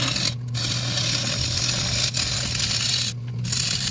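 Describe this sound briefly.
A turning tool cutting into a large acacia bowl blank spinning on a Nova 3000 wood lathe: a steady scraping, shearing noise of shavings peeling off, over the lathe motor's hum.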